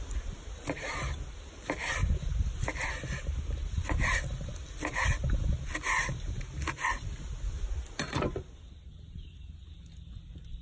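Knife slicing through a cooked T-bone steak on a wooden cutting board, the blade knocking on the board about once a second with a short scrape after each cut. The cutting stops about eight and a half seconds in.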